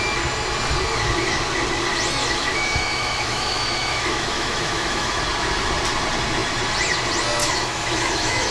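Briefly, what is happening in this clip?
A 3D printer running: a steady whir from its fans.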